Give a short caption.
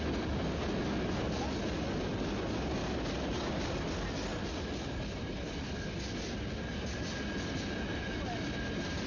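Open gondola freight wagons rolling steadily past close by: a continuous rumble of steel wheels on the rails with rapid clacking over the rail joints and a faint high steady whine.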